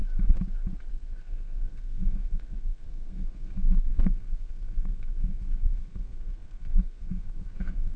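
A bicycle riding over a rough gravel and stone track: a steady low rumble with irregular knocks and rattles as the wheels hit the bumpy surface.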